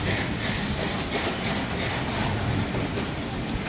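Vintage railway passenger carriages rolling past, a steady low rumble with irregular clacks from the wheels on the track.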